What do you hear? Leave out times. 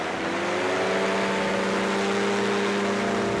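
Powered parachute's engine and propeller running.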